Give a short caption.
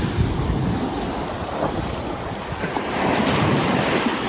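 Surf breaking on a beach.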